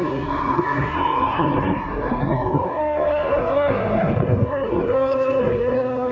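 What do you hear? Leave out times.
Federal Signal 2001-SRN rotating civil-defense siren sounding a steady tone that fades briefly and returns as the horn turns.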